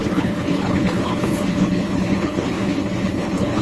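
Steady low mechanical hum that holds level throughout, with faint voices and a few short chirps in the background.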